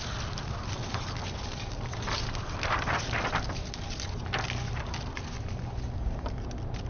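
Dry leaves rustling and skittering across pavement in the wind, with papery crackles, loudest around the middle.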